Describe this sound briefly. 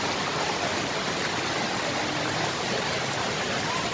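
Large outdoor fountain's many water jets splashing into the basin: a steady, even rushing of falling water, with faint voices of people nearby.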